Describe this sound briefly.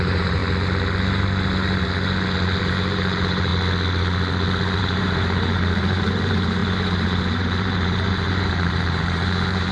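New Holland 8970 tractor's six-cylinder turbo diesel engine running at a steady speed.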